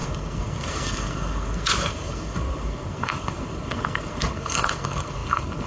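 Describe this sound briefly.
A long-handled garden tool scraping and rustling through cut weeds and dry vegetation on the ground, in irregular strokes with a few sharp cracks.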